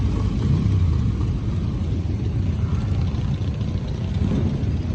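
Many motorcycle engines running together as a large group of classic and custom bikes moves off at low speed, a steady, loud low engine sound.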